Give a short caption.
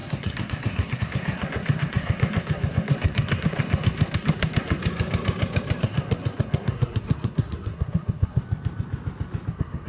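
An engine running steadily with a regular, rapid thumping that grows louder in the later part, with a few sharp clicks.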